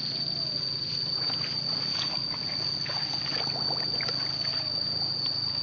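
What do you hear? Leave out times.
Light rustling of grass and sloshing of shallow water as a wire noose-snare fence is handled, with scattered small noises, over a steady high-pitched ringing drone.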